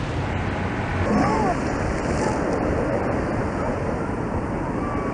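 Steady seaside noise: small waves washing onto the beach, with wind rumbling on the microphone.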